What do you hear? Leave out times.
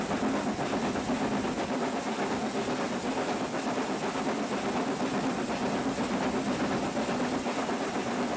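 Steam locomotive running with its train at speed, heard from close behind the engine: a loud, steady mix of the engine working and wheels on the rails.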